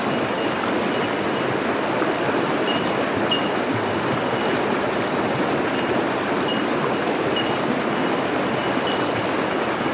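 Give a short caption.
Fast-flowing creek rushing steadily over rocks and rapids. Over it, bell miners (bellbirds) give short, high single notes at one pitch now and then.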